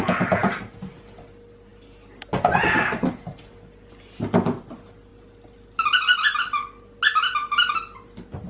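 A squeaky plush toy squeezed twice, giving two high-pitched squeaks of about a second each in the second half. A few short, louder bursts of sound come before them, the loudest right at the start.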